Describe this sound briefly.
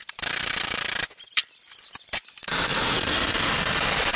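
Angle grinder working thick steel sheet, running in several stretches broken by short stops.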